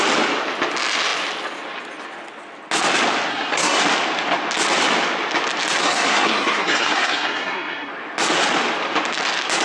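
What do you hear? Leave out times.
A fireworks barrage: rapid, overlapping bangs and booms that run together like a thunderstorm.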